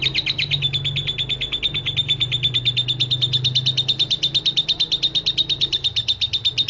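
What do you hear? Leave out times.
Lovebird singing ngekek: a long, unbroken, high-pitched chattering trill of very rapid chips, delivered non-stop in the 'konslet' style.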